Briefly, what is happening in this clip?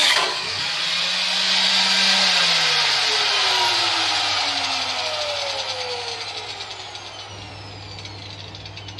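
Handheld electric power tool running hard against a bus panel.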